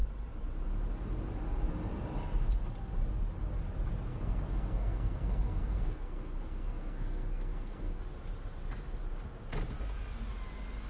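Honda car's engine and road noise heard from inside the cabin while driving slowly, a steady low rumble. A single sharp knock about nine and a half seconds in.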